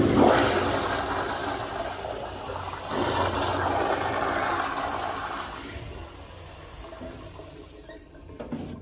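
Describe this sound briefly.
American Standard toilet flushing.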